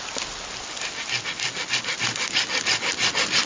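Campfire of dry twigs and lichen tinder catching and crackling, the snaps coming thicker and louder from about half a second in.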